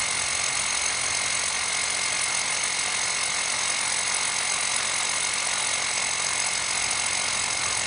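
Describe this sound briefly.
Handheld power tool running steadily without a break, working the surface at the foot of a concrete bridge abutment.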